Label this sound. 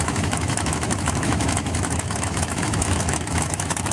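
race car engine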